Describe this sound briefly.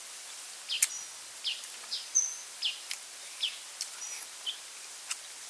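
Outdoor ambience.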